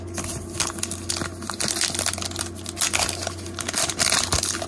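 Foil wrapper of a Mandalorian trading card pack being crinkled and torn open by hand: a run of irregular sharp crackles that grow louder toward the end.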